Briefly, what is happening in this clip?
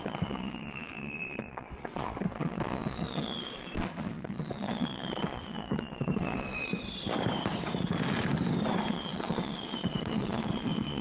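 Many fireworks going off at once: a steady stream of bangs and crackles.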